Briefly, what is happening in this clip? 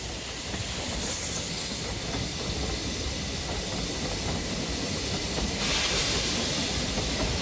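Steam locomotive on a heritage railway.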